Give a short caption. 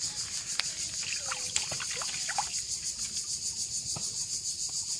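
Steady high-pitched insect chorus pulsing rapidly.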